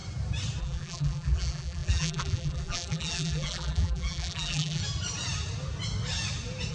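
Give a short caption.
Birds calling in quick, repeated chirping phrases, heard over a steady low rumble.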